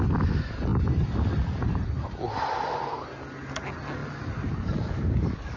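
Downhill mountain bike rolling slowly over tarmac: a low rumble and rustle of tyres and handling, fading after the first couple of seconds. One sharp click comes about four seconds in.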